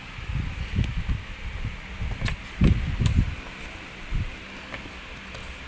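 A kitten playing with a belt hanging on a wooden cabinet door: a cluster of soft low thumps and a few sharp clicks, loudest about three seconds in, then quieter again.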